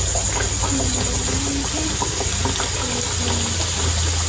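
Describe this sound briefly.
Cut dough biscuits deep-frying in hot oil in a kadai: a steady sizzle with many small crackles.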